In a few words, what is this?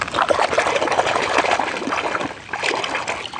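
water splashing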